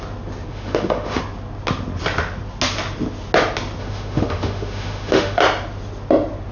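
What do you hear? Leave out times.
A plastic dough scraper scraping and knocking against the inside of a plastic tub as risen bread dough is worked loose and eased out.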